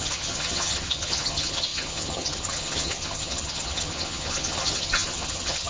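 Chicken pieces frying in hot oil in a wok: a steady sizzle with many small crackles and pops.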